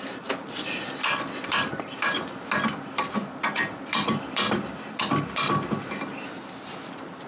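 Front brake caliper of a VW Up being worked off the disc by hand: a run of irregular sharp metallic clicks and knocks as the caliper and pads shift against the carrier, dying down about five and a half seconds in.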